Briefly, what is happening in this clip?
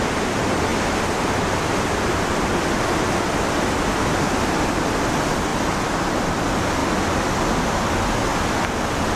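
Steady, unbroken rush of falling water from the river weir beside the lock.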